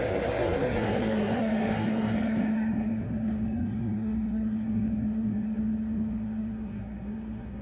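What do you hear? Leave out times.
SEPTA subway-surface trolley car running on the rails, heard from inside the car: a rumble of wheels on track that builds, holds.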